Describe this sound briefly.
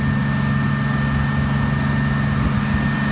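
Motor vehicle engine running with a steady low hum, heard from on board the art car.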